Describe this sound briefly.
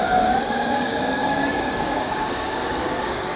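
Hamburg Hochbahn DT4 electric metro train pulling away from the platform. Its traction motors give several whining tones that shift in pitch as it gathers speed, over wheel-on-rail rumble.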